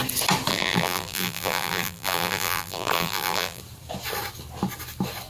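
A pen or pencil scratching on paper in short, irregular strokes while a picture is drawn, with a couple of sharper taps, about half a second in and again past the middle.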